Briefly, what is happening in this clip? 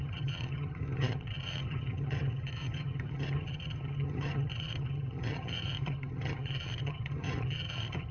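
A bicycle ridden on an asphalt path, heard from a handlebar-mounted camera: a steady low rumble of wind on the microphone and tyre noise.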